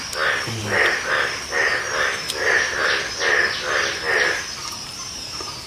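A rhythmic series of short croak-like animal calls, two or three a second, which stop about four and a half seconds in, over a steady high insect drone.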